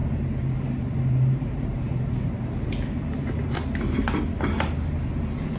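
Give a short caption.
Plastic water bottle drunk from and handled.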